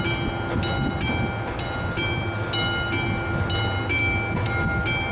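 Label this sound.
crossing bell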